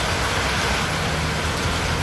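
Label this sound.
background noise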